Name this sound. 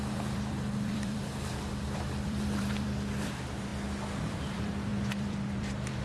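motorboat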